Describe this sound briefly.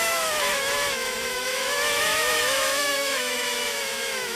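Bullet 240R FPV racing quadcopter's motors and propellers whining in flight, heard close from its onboard camera. The pitch wavers up and down all the way through as the throttle changes.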